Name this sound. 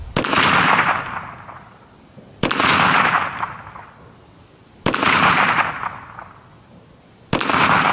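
pistol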